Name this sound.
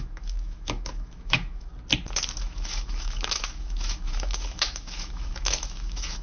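slime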